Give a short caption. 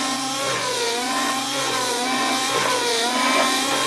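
T-Rex 700 radio-controlled helicopter in flight.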